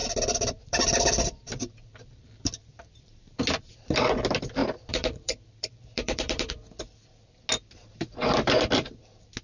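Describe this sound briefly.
Hand tools working a small block of boxwood.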